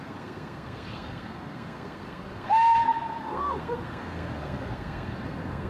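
Steam locomotive whistle on SR S15 No. 506 giving one short, loud blast about three seconds in: a clear, steady high note that breaks into a brief wavering tail as it shuts off, over a steady hiss.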